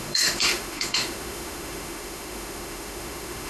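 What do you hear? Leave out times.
Metal spoon clinking and scraping against a ceramic bowl while scooping cooked ground beef.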